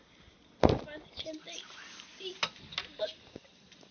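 A single heavy thump just under a second in, the loudest sound, followed by a few light clicks and taps, with quiet children's voices and a short "oh".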